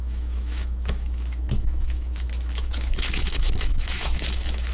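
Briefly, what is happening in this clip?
Trading cards being handled and flipped through close to the microphone: repeated rustles and card clicks, over a steady low hum.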